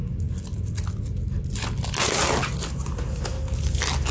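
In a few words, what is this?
plastic wrap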